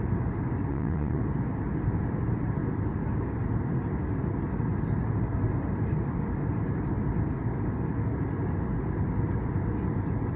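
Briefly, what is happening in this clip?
Steady cabin noise inside a jet airliner during its descent: an even low rumble of engines and airflow with a faint steady hum above it.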